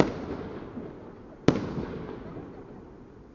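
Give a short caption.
Aerial firework shells bursting overhead: four sharp bangs.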